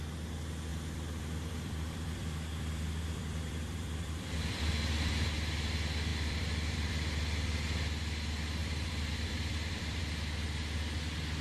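Steady drone of a light aircraft's engine and propeller heard from inside the cabin in flight, a deep even hum with rushing air over it. About four and a half seconds in it grows louder, with more hiss, and holds there.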